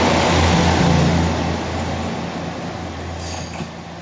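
Diesel limited-express train passing close by and pulling away, its engines' low steady hum and the running noise fading as it leaves. A brief high-pitched squeal about three and a half seconds in.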